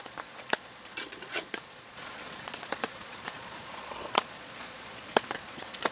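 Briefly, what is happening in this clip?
Rain at a campsite.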